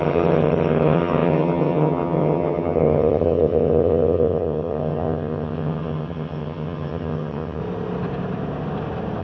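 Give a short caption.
Motorcycle engine running steadily under way, heard from on board with road and wind noise.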